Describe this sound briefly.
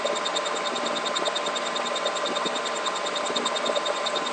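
Steady hiss and faint hum of room tone, with a fast, faint, even ticking, and a few soft rustles of a duvet as the sleeper moves.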